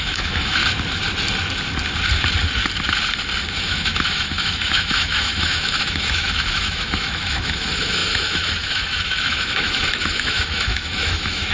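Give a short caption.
Wind rushing over a GoPro camera and a board sliding and scraping on snow as the rider goes downhill.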